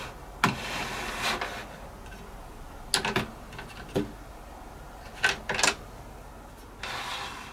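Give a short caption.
Handling noise from a drill press fence's clamping hardware: intermittent scraping and rubbing with several sharp clicks at uneven intervals, as the plastic knob and steel T-bolt are worked in the aluminium frame slot.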